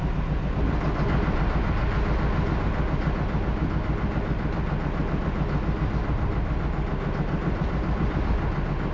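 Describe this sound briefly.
Small fishing boat's engine running steadily at low speed, a constant low rumble.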